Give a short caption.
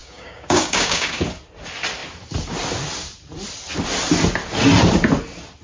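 A large cardboard box being handled and opened on a tile floor: cardboard scraping and rustling as the lid is worked off, broken by several knocks and thuds as the box is tipped and set down.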